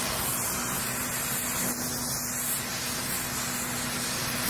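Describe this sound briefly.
Gas torch flame hissing steadily while it preheats a cast-iron bearing housing for brazing.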